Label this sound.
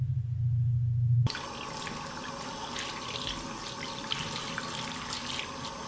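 water tap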